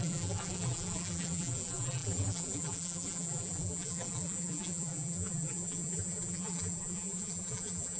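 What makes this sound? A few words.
insects and engine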